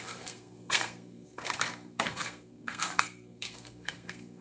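A spoon stirring cooked crab pieces in coconut milk in a nonstick frying pan: repeated short clacks and scrapes of the spoon against crab shells and the pan, every half second to a second. A faint steady hum lies underneath.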